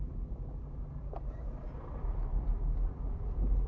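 Steady low rumble of a car's engine and tyres heard inside the cabin on a rough, patched road, with a few faint clicks and rattles.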